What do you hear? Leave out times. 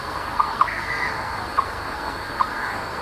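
Forest birds calling.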